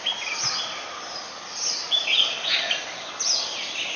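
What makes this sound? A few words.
bird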